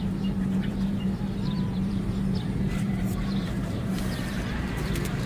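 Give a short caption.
A steady low hum, with faint short bird chirps and scattered light clicks over it.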